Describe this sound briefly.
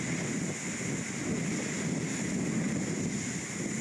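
Heavy surf breaking against a rocky sea cliff, mixed with strong wind rumbling on the microphone.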